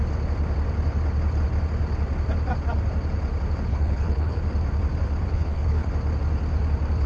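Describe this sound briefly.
Steady low drone of a Navy assault craft's engines running, heard from on board, with a constant hum and a faint steady tone above it.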